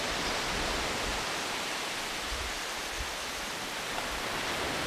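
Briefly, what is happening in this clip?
Small waves breaking and washing over a flat sandy beach.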